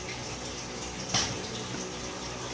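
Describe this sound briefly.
Steady hiss of background noise with a faint low hum, and a few faint taps and clicks as a smartphone is handled and its screen tapped.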